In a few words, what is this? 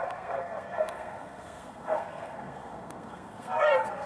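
dog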